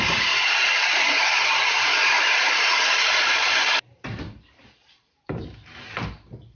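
Electric saw cutting through a sheet of 16 mm marine plywood, a steady loud noise that stops abruptly about four seconds in. Then a few knocks and clatters as the plywood is handled.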